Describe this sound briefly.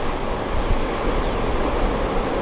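Ocean surf washing onto a beach.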